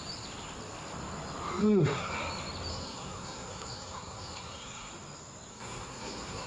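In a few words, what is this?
ambience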